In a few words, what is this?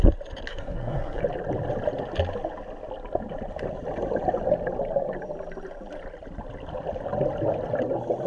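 scuba bubbles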